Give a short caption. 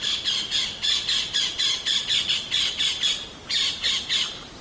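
Birds calling.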